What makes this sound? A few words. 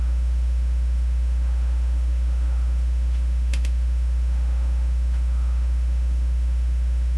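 electrical hum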